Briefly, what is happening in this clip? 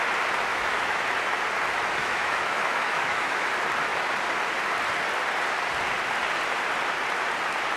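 Large audience applauding.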